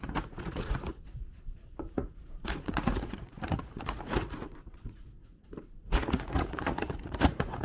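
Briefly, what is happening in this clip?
Paper bag and plastic packaging rustling and crinkling as takeaway food containers are handled and lifted out.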